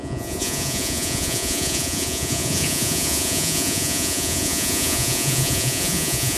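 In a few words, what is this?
frying food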